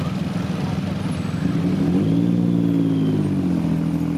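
Many motorcycle engines running together as a parade of bikes rides past at low speed. About two seconds in, one engine's note rises as a bike accelerates, holds, then eases off.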